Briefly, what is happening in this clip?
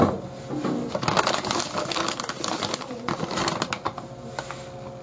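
Stainless steel mixing bowl of bread dough set down on the counter with a sharp knock.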